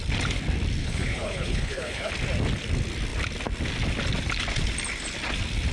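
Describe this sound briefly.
Mountain bike ridden fast down rough, rocky dirt singletrack: a continuous rumble of wind buffeting and tyres on loose dirt, broken by frequent sharp clicks and knocks as the bike rattles over rocks and roots.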